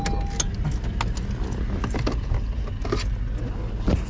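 Steady low rumble of a Honda car's engine and road noise heard from inside the cabin, with scattered light clicks and jingles of keys.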